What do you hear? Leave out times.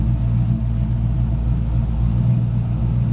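Custom 1937 Chevrolet Humpback sedan's engine idling steadily.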